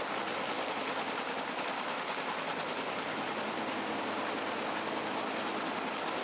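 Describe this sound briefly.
Bell 214B helicopter hovering close overhead, its turbine engine and two-blade main rotor running loud and steady.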